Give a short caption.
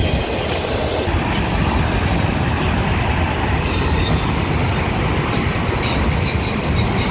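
A Union Pacific SD70M diesel locomotive and its train running past at close range, a dense rumble and wheel-on-rail noise. After a cut.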